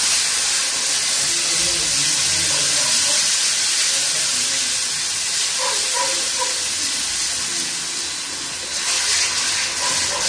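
Hot sugar syrup hitting wheat flour roasted in ghee, sizzling and hissing with steam as it is stirred in. The hiss eases a little about seven and a half seconds in and picks up again near the end as more syrup goes in.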